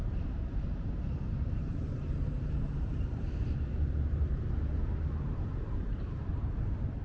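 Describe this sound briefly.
City road traffic: cars and vans passing through a junction, a steady low rumble of engines and tyres.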